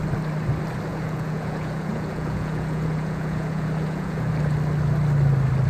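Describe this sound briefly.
Creek water rushing over rocks in a shallow riffle.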